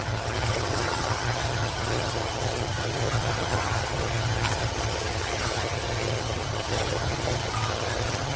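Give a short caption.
Chicken and diced courgette frying in a pan on high heat: a steady sizzle, with a spatula stirring through it now and then, over a low rumble.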